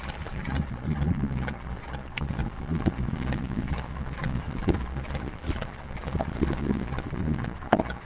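A boat's engine running steadily, heard as a low rumble mixed with the rush of sea water along the hull.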